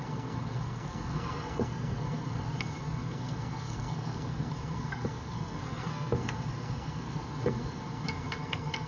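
Wooden chopsticks stirring and tapping beaten egg in a rectangular tamagoyaki pan on an induction hob, with a few sharp taps against the pan. Under this runs a steady low hum.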